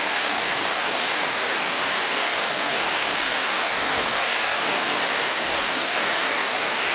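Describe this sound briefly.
Waterfall: a steady, unbroken rush of falling water. It is bright and hissy, with little deep rumble.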